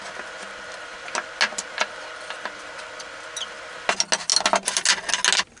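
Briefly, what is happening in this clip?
Taped-together plywood layers being pried apart with a thin metal tool: scattered clicks over a faint steady hum.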